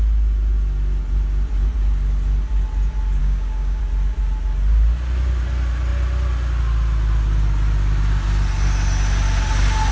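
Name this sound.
car engine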